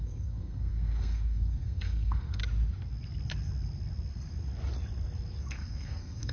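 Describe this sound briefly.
Water lapping and sloshing against a kayak's hull under a low rumble.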